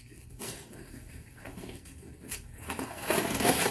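Paper stuffing rustling and crinkling as it is pulled out of a new handbag, louder near the end.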